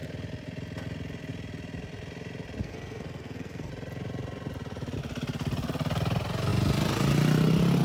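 A motor vehicle engine running steadily at idle, with a vehicle growing louder and passing close over the last few seconds.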